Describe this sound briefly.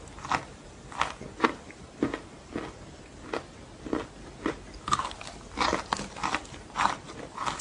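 Close-miked bites into blocks of pressed chalk (Petropavlovka.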